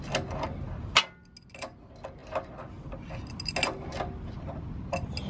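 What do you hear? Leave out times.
An adjustable wrench clinking against a brass fitting on a pressure washer pump as it is repeatedly repositioned and turned to tighten the fitting. The clicks are sharp and metallic and come in irregular clusters.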